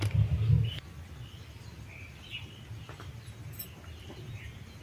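About a second of low rumbling noise on the microphone, then a quiet background with faint, scattered bird chirps.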